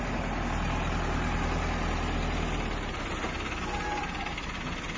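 A loader's diesel engine running steadily with a low hum that changes and thins about three seconds in.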